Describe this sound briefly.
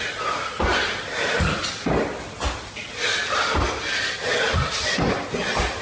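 A man doing burpees on a tiled floor: repeated dull thuds of hands and feet landing, irregularly spaced, with hard breathing between them.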